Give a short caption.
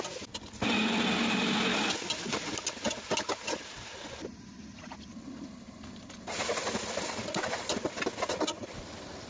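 Food frying and sizzling in a pot, with a spoon stirring and scraping against the pan; the sound changes abruptly several times.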